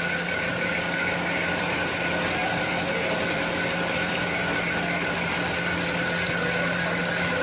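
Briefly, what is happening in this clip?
Slanty snack pellet extruder line running: a steady machine hum with a constant high whine.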